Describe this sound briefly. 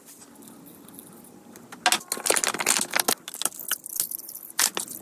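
Metal spoon clinking and scraping against bowls while stirring a thick paste and mixing cut vegetables: scattered light clicks.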